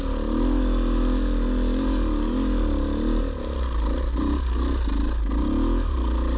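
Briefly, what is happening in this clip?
KTM 500 EXC's single-cylinder four-stroke engine under load, climbing through deep sand, its revs rising and falling again and again with the throttle.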